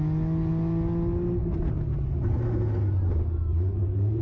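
Daihatsu Mira rollover car's engine, heard onboard, revving up for about a second and a half. The note then drops back and turns rough and noisy, and it climbs again near the end.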